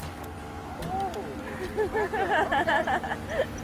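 Steady hum of the bowfishing boat's motor, with two sharp clicks just after the start and indistinct voices talking over it from about a second in.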